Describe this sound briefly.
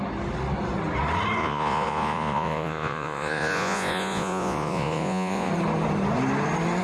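Several drift cars sliding in a tight pack, their engines revving up and down on the throttle over continuous tyre screech.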